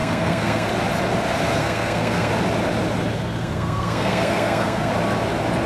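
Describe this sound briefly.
Case 650M WT crawler dozer's diesel engine running steadily under load while pushing dirt.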